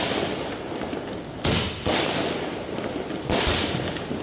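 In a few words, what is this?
fireworks cake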